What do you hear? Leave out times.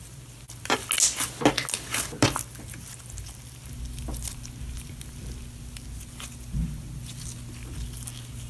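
Hands pressing, poking and squishing a thick teal slime, giving scattered sharp clicks and pops.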